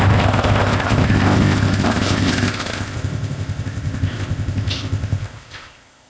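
2010 Yamaha Grizzly 550 ATV's single-cylinder four-stroke engine running as it is ridden in, rising in pitch briefly about one and a half seconds in, then running steadily until it stops about five seconds in.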